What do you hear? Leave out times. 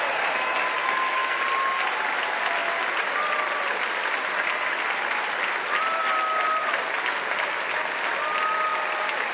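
Large audience giving a long, dense standing ovation in a big chamber: steady applause with scattered voices calling out over it.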